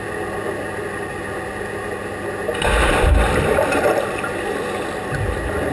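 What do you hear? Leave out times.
Swimming-pool water heard by a camera at and under the surface.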